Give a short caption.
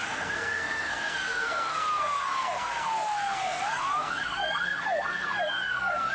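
Fire engine sirens on an emergency run.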